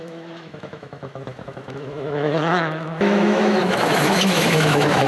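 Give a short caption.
Citroën C3 R5 rally car's turbocharged 1.6-litre four-cylinder engine at full throttle, revving up and dropping in pitch at each gear change as the car drives hard past.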